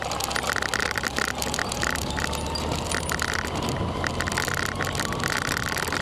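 Motorcycle engine idling with a steady low hum, and a higher buzz that keeps cutting in and out.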